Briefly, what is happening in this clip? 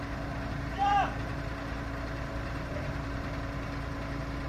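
Truck-mounted crane's diesel engine running steadily while it lowers a load, with several bursts of hissing air.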